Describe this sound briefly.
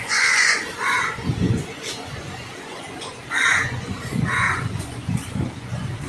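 Crows cawing repeatedly, short harsh caws in runs of two or three, over the steady hiss of monsoon rain.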